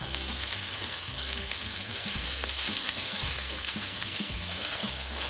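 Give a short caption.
Netted pork roast sizzling steadily as it sears in hot oil in a grill pan.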